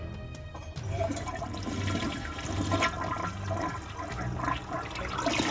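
A toilet flushing: the rush of water starts about half a second in, grows loudest near the end and then stops.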